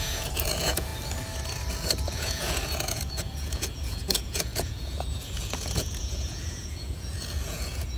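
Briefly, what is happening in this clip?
A knife blade shaving thin curls down a green stick to make a feather stick: repeated short scraping strokes of steel on wood.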